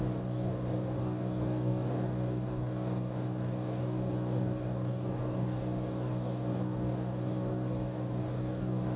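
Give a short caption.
Cirrus SR22T's turbocharged six-cylinder engine and propeller running steadily in flight, an even drone made of several low tones that hold without change.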